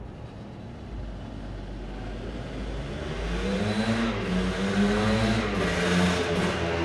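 A 1979 Yamaha IT400 dirt bike's two-stroke single-cylinder engine approaching along the street. It grows steadily louder, and its pitch rises and dips as it is revved.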